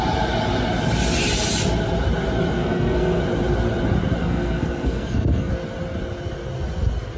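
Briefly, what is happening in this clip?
JR 209 series electric commuter train running out of the station past the platform, the sound fading as the last car pulls away. Its wheels knock over rail joints a few times and its motors hum.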